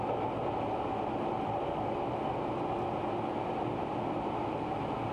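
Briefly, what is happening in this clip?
Inside a 485 series electric train car running at steady speed through a long tunnel: loud, even wheel-and-rail running noise with a constant hum, and no rail-joint clicks.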